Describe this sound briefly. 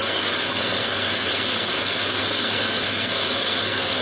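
Hoover Dynamic Next washing machine filling with water for its last rinse.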